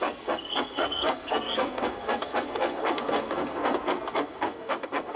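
Steam locomotive chuffing, a steady rhythm of about four hissing puffs a second, with three short high chirps about half a second in.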